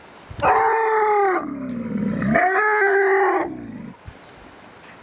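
A one-year-old Asian elephant calf, disabled and lying down, calling out while it is handled: one long call of about three seconds that starts about half a second in, dips lower in pitch midway, rises again and fades out.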